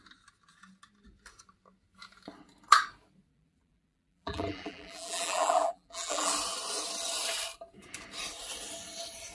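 Circle cutter being turned around on paper, its blade scraping through the sheet in three long rubbing strokes from about halfway in, the last one fainter. A single sharp click comes a little before.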